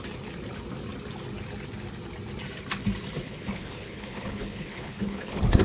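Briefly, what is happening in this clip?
Kitchen tap running into a bowl of water in a stainless steel sink while hands swish and rinse shepherd's purse greens, with splashes.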